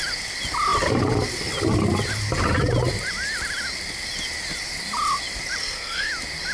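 Lion roaring: three deep calls in quick succession, starting about half a second in.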